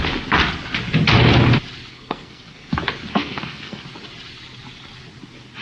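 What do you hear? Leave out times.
A door and scattered knocks and shuffling noises as people leave and come into a room.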